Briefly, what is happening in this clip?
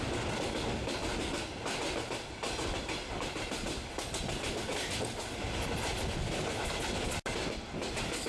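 Passenger train running at speed, heard from inside the carriage: a loud, steady rumble of wheels on the rails, with the clatter of the wheels passing over rail joints.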